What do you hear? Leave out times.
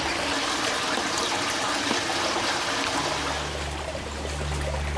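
Creek water trickling steadily through a stone culvert.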